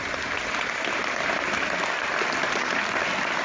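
A large audience applauding, many hands clapping at once; the applause swells up just as it begins and then holds steady.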